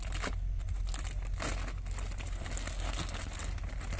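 A thin printed plastic bag crinkling in irregular bursts as hands untie its knot and handle it.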